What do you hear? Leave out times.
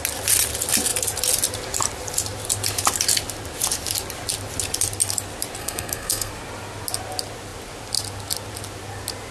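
Seiko 5's stainless steel bracelet clinking and clicking as it is handled and put on the wrist.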